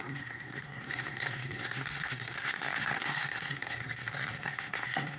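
Desi ghee sizzling and crackling softly as it melts in a hot frying pan, moved around with a plastic spatula.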